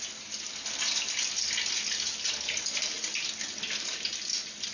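Egg-dipped, milk-soaked bread slices frying in hot oil in a pan: a steady sizzle full of crackles and pops, growing louder about a second in as more bread goes in.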